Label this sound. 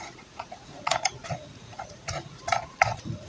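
clicks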